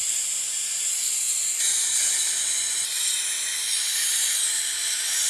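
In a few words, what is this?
air leak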